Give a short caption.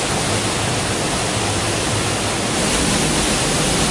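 Waterfall rushing.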